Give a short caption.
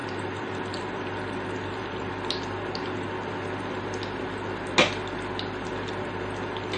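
Eggplant omelettes frying in oil in a nonstick pan: a steady sizzle.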